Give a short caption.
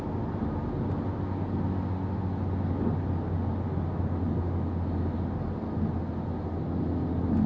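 Volkswagen Golf 6 GTI Edition 35 driving at road speed, heard from inside the cabin: a steady low hum from its 2.0-litre turbocharged four-cylinder engine under tyre and road noise.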